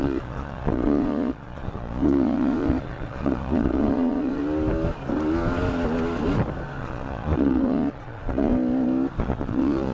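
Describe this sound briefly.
300 cc two-stroke dirt bike engine revving up and down over and over as the throttle is rolled on and off.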